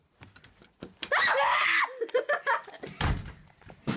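A loud scream or yell about a second in, lasting under a second, as a prank scare is sprung. Short voice sounds follow, then a dull thump near the three-second mark.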